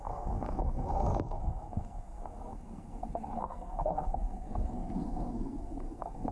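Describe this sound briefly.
Water heard from underwater through a submerged camera: a muffled rumbling and gurgling with scattered knocks as the camera and hand bump the river rocks.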